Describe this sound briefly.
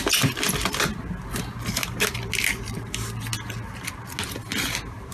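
Clear plastic shrink wrap around a beef bone dog chew crackling and crinkling in a run of sharp clicks as it is slit with a knife and pulled at by hand.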